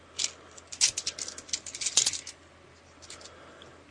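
Australian 20-cent coins clicking and clinking against one another as they are handled in the fingers: a quick run of sharp clicks in the first half, then a couple of lighter clicks.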